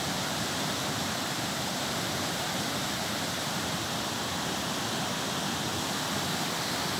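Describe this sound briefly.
Water of a wide, multi-tiered waterfall cascading over rock slabs: a loud, steady rush of falling and churning water.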